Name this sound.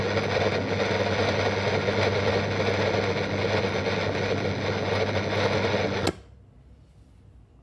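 appliance motor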